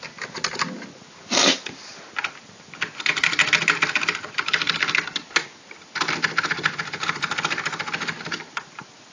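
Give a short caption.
Typing on a Matias Quiet Pro mechanical keyboard with non-click Alps-style switches: muted keystroke clacks in fast runs, broken by pauses and scattered single strokes.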